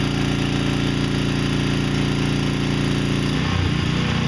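Troy-Bilt 6000-watt portable generator's engine running steadily under a heavy load of about 29 amps. About three and a half seconds in, its note wavers and then settles to a new steady pitch.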